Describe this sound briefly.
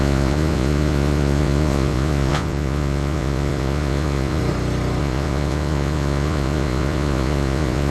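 Gas engine of a Wolfe Ridge 28-ton high-output log splitter running steadily while rounds are split, with wood cracking and splitting several times. The engine note changes a few times as the splitter works.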